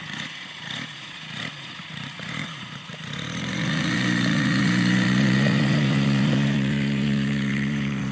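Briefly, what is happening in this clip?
Valach VM120B2 four-stroke twin engine of a 40% scale Fokker Eindecker model aircraft, turning a 30×12 propeller.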